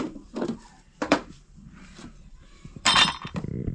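Dishes and utensils clinking and knocking: a handful of separate sharp clinks, the loudest about three seconds in with a short ringing tone.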